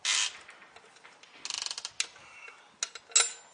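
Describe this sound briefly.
Irregular metal clicks, clanks and rattles as a bucking dummy is strapped onto a young bucking bull's back in a steel chute: buckles, rope and chute bars knocking.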